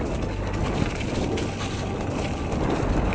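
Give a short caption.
Mountain bike rolling fast down a leaf-covered dirt forest trail: wind rumbling on the bike-mounted camera's microphone, tyres running over dirt and leaves, and scattered rattling clicks from the bike over bumps.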